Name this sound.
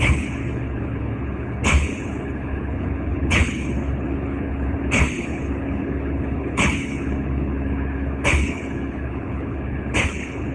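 barbell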